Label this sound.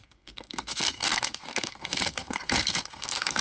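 card pack wrapper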